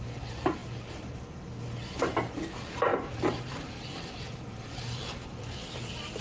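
Traxxas TRX-4 Sport RC rock crawler climbing over curved roof tiles: a steady low electric-motor drone under a few sharp knocks and clatters as the tyres and chassis hit the tiles, the loudest about two and a half seconds in. A short pitched whine comes near the end.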